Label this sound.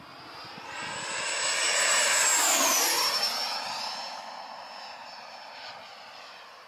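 electric ducted fan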